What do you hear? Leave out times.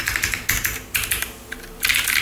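Typing on a Cornetto 60 mechanical keyboard with Milkstotle 65 g switches, GMK Toxic ABS keycaps and an FR4 plate in a pin-mounted sandwich build.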